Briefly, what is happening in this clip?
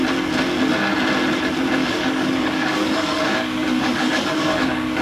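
3D printer running a print.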